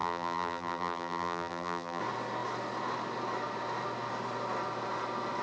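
Milling machine with a ProtoTrak SMX control turning a 7/8-inch drill bit at low spindle speed under power down feed, drilling into boiler plate: a steady, even running sound with a constant whine.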